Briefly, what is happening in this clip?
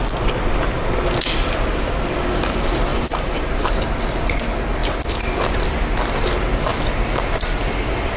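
Close-miked chewing of a mouthful of soft steamed stuffed bun, with scattered small wet clicks and smacks throughout.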